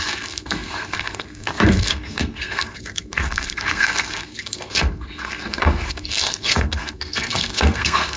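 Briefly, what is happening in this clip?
Hands kneading, pressing and stretching glossy slime, making irregular sticky pops and crackles with a faint hum underneath.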